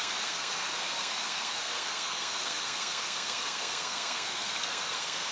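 Small brook babbling steadily, water spilling over a low rock step and over stones into a pool.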